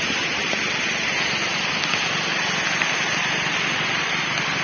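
Steady rushing road noise from a moving vehicle on a wet road: a low engine hum under an even hiss of tyres and wind.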